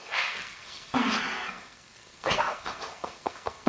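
Breathy exhales and a short voiced burst, then stifled laughter breaking out in quick short bursts over the last second and a half.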